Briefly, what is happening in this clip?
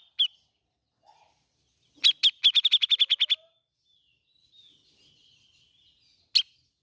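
Cucak jenggot (grey-cheeked bulbul) calling.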